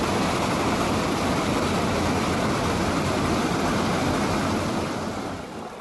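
Water rushing steadily over a small stone weir, fading away about five and a half seconds in. Near the end come a few light splashes as a dog wades through a shallow stream.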